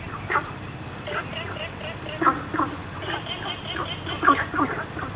TaoMi River, Nantou County - Frogs sound
Frogs sound
Zoom H2n MS+XY